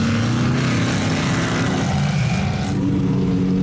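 Lifted mud truck's engine running at steady revs as it drives through the mud, with a hiss over it. About three seconds in the hiss drops away, leaving a steadier engine drone.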